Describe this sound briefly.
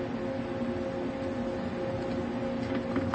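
Steady hum of running workshop machinery.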